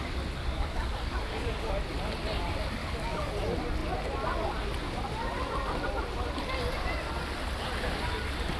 海興海水游泳池, Keelung City - Seawater pool
Traffic Sound, Seawater pool
Keelung City, Taiwan, 2 August, ~16:00